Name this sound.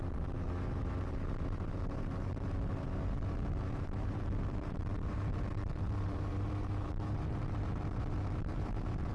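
motorcycle engine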